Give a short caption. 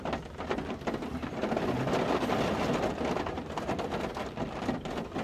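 Rain pattering on the truck's roof and windshield, heard from inside the cab as a steady hiss with scattered ticks of drops.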